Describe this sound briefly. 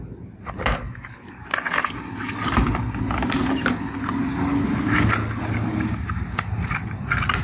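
Cardboard toothpaste cartons being handled and torn open by hand, with packaging crinkling and small plastic tubes knocking into a plastic tray, in irregular rustles and clicks.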